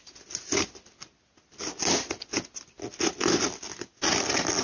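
A knife blade scraping and slitting through the taped seam of a cardboard shipping box, in several irregular strokes, the longest near the end.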